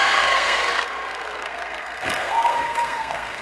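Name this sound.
applause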